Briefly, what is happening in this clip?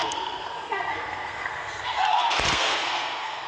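Badminton doubles rally: rackets striking the shuttlecock with sharp cracks and shoes squeaking on the court mat, over steady arena crowd noise.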